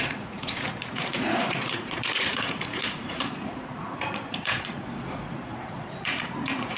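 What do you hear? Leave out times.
Broken slate pencil sticks clinking and clattering against one another and a steel plate as wet hands scoop, stir and let them fall.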